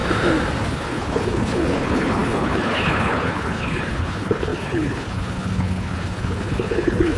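Pigeons cooing in short low phrases, repeated about four times, with a few faint high chirps of small birds in the middle.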